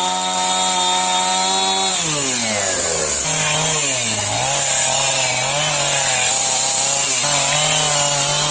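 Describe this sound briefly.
A two-stroke gasoline chainsaw runs at high revs cutting into a persimmon log.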